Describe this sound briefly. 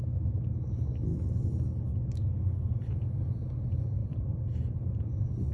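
Week-old French bulldog puppies nursing: occasional soft suckling clicks and faint short grunts or whimpers over a steady low hum.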